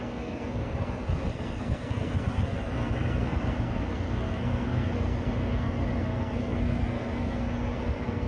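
Wind rumbling on the phone's microphone, over a steady low hum.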